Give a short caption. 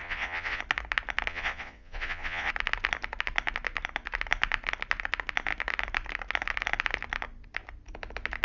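Fast typing on a foam-filled Zoom65 mechanical keyboard with lubed Epsilon switches and MT3 keycaps.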